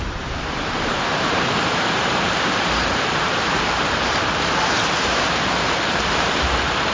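Water pouring over a lake overflow weir and tumbling down a stepped, rocky stream, a steady rush.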